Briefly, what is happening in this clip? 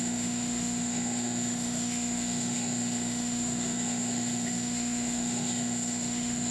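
Aquarium pump humming steadily, with a low hum and the rush of circulating water over a thin, steady high whine.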